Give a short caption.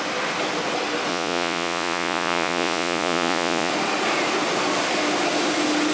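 Paris Métro MF 77 steel-wheeled train running into a station and slowing to a stop, with a steady rolling rumble and a faint whine.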